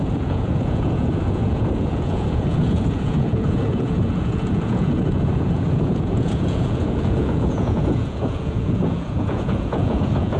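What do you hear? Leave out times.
Vintage passenger coaches rolling along at speed, heard from an open window of the train: a steady, loud rumble of wheels on the rails with light clicking.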